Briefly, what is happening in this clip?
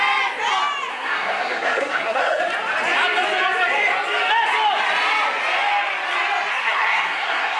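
Lucha libre crowd shouting and yelling at ringside, many voices overlapping, some of them high.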